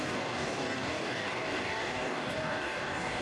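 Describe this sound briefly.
Freight train of autorack cars rolling past: a steady, loud rumble of steel wheels on the rails with some rattling and clatter from the cars.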